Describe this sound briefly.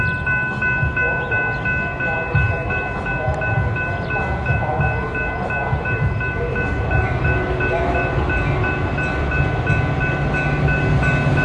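Railroad grade-crossing bell ringing steadily in a quick, even rhythm while the gates are down.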